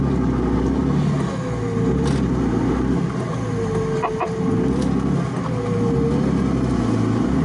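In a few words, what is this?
off-road vehicle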